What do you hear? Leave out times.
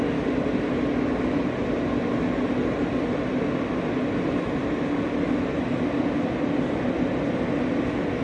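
New York City subway car in motion, heard from inside the car: a steady rumble of the train running.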